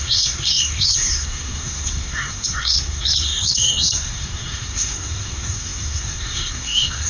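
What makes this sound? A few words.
bird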